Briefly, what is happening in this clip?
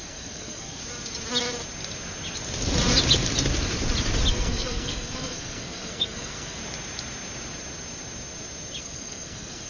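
A flying insect buzzing close past the microphone.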